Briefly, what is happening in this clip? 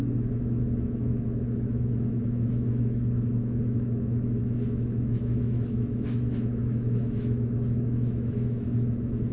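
Steady low hum throughout.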